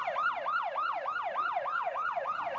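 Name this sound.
siren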